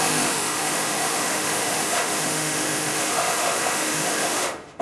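Pneumatic air hammer with a screwdriver bit, run in one loud, steady burst of rapid hammering against a rust-fused Phillips screw in a door hinge, trying to break it loose. It stops a little before the end, followed by one short blip.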